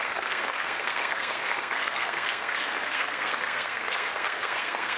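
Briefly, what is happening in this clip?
Audience applause.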